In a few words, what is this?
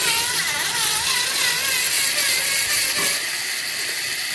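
cordless screwdriver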